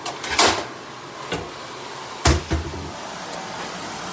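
Rummaging in a wooden kitchen cabinet for a pan lid: a few separate knocks and clatters, the loudest a dull thump about two and a half seconds in.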